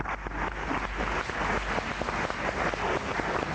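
Audience applauding, many hands clapping at once.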